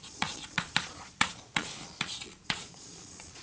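Chalk writing on a blackboard: a quick run of sharp taps and short scraping strokes, thinning out in the last second.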